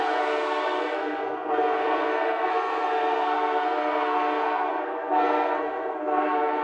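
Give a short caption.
Sand-cast K3L locomotive air horn with a random set of bells, blowing one long unbroken chord.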